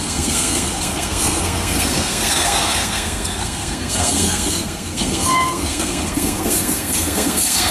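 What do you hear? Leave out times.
Covered hopper cars of a freight train rolling past close by: a steady low rumble with the clatter of steel wheels over the rail joints.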